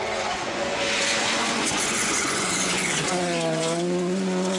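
Rally car engine at high revs on a gravel stage, with the hiss of gravel and dirt thrown from the tyres as it slides through a bend. The engine note grows louder and holds a steady pitch from a little past halfway.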